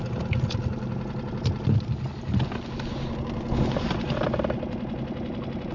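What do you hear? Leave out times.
Boat outboard motor idling steadily.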